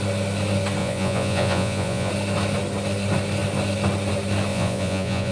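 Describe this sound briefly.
Skyworth 7 kg front-loading washing machine running its wash cycle, the drum motor humming steadily as the drum turns the clothes, with faint irregular clicks and sloshing.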